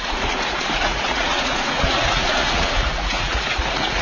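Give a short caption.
Continuous heavy splashing and churning of water at the side of a wooden boat, where fish are thrashing at the surface around the bait.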